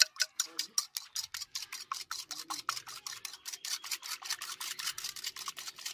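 Coil spring whisk beating raw eggs in a glazed clay bowl: fast, even clicking of the metal coil against the bowl, about eight strokes a second.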